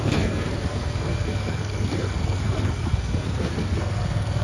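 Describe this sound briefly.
Motorcycle engine running steadily at low speed over a badly broken, rutted road, with rattling and a few sharp knocks from the rough surface.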